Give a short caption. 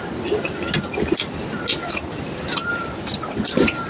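Close-up mouth sounds of eating: soft, irregular chewing with wet lip smacks and clicks as food is taken by hand.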